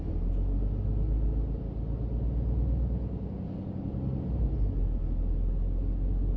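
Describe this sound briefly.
Inside a MAN Lion's City 12C EfficientHybrid city bus stopping and pulling away.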